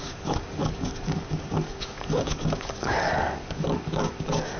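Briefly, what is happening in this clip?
A pen scratching on fabric in many short, faint strokes as it traces around the edge of a paper template.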